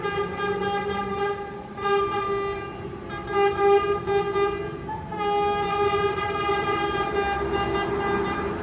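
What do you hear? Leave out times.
Convoy of coaches sounding their horns together: long, overlapping blasts that run on almost without a break, with only brief dips, over the coaches' engines.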